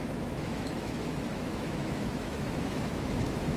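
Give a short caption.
Heavy rain falling steadily in a thunderstorm, a dense even hiss with a few scattered sharp drop impacts.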